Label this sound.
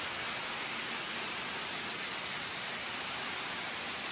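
running water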